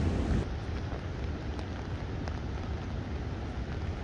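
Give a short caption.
Steady rain falling on trees and wet paving, with scattered single drips ticking.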